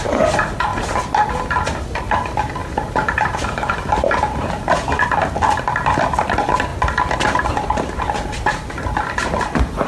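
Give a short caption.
A German Shepherd's paws and claws and a man's sandals pattering and scuffing on paving during a game with a small ball, with scattered light knocks.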